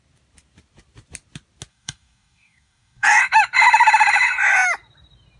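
Red junglefowl (wild jungle chicken) rooster crowing once, a short crow of under two seconds with a brief break near its start. Before it comes a quickening run of about eight sharp claps.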